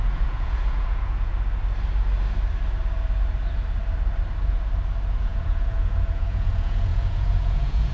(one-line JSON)
{"title": "all the mornings of the ... - aug 22 2013 thursday 07:26", "date": "2013-08-22 07:26:00", "latitude": "46.56", "longitude": "15.65", "altitude": "285", "timezone": "Europe/Ljubljana"}